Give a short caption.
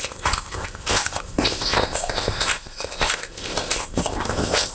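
Close-miked eating sounds: a person chewing and biting soft rumali roti dipped in chaap masala gravy, with a dense run of small mouth clicks and crunches.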